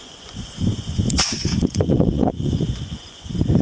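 Footsteps and branches rustling as someone pushes through dense brush, with one sharp crack about one and a half seconds in: a blank pistol fired.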